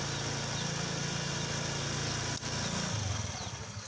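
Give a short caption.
Motorcycle engine running, idling in between and getting louder in several stretches as it is revved and the bike rolls over small objects to crush them.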